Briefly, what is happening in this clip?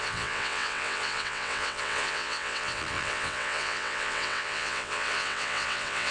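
Mercedes 250 Turbodiesel's five-cylinder diesel engine idling steadily with the bonnet open, on an engine that has unstable revs.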